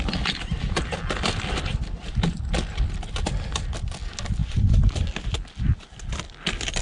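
Steps crunching and clicking on snow, with irregular sharp clicks several times a second as skis and poles move, and wind buffeting the microphone in low rumbles that swell about four and a half seconds in.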